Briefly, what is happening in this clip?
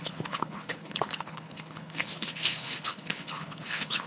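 Close-miked mouth sounds of eating frozen ice cream from a squeeze tube: wet sucking, smacking and small bites, in scattered short bursts over a steady low hum.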